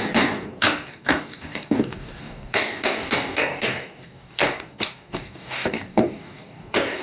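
Small hammer striking in quick runs of sharp taps with short pauses between, chipping old floor covering up off a wooden plank subfloor. Some taps carry a brief metallic ring.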